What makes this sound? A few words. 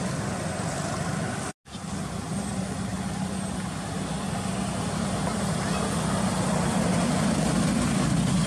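vehicle engine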